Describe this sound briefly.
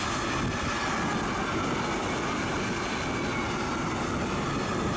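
Class 185 (Bombardier TRAXX) electric locomotive and its short train of container wagons passing close by.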